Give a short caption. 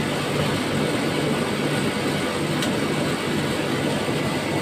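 Ice cream roll machine's refrigeration unit (1 PK R32 compressor and condenser fan) running steadily while it chills the plate and freezes the water on it, with a faint high steady whine.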